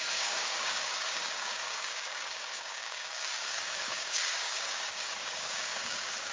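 Rice-flour batter sizzling on a hot oiled iron kadai as it is spooned in and spread thin, a steady hiss.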